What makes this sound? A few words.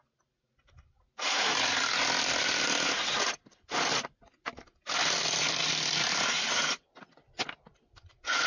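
power saw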